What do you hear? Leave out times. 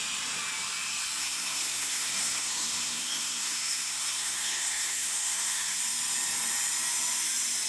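Z-scale model train running along the layout track: the tiny locomotive motor gives a steady high-pitched whine with a hiss, its pitch wavering slightly.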